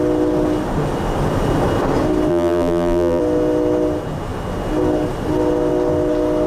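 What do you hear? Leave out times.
Silverliner V electric train's horn sounding long, long, short, long.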